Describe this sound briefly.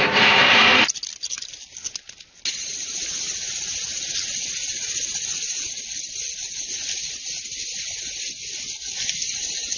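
Small electric concrete mixer running, its motor humming while the drum is tipped and knocked to empty out the bonding slurry.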